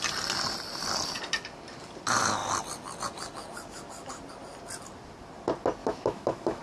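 Two spells of breathy rasping, then a quick run of about eight sharp knocks on a hard surface near the end, a knock at the door.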